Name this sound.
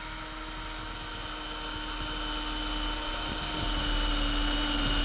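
power drill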